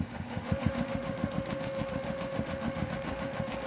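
Juki TL-2010Q sewing machine starting up and stitching at a steady speed: fast, even needle strokes over a steady motor whine. This is free-motion quilting, with the feed dogs dropped and the quilt guided by hand.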